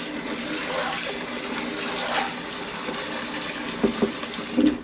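Kitchen faucet running into a bowl of peas, filling it with water to rinse them, with a steady hiss of flowing water. A few small knocks come just before the flow stops, near the end.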